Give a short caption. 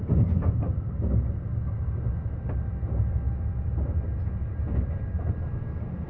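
Kintetsu 21000-series Urban Liner Plus limited-express train running at speed: a steady rumble of wheels on rail, with the irregular clicks of rail joints.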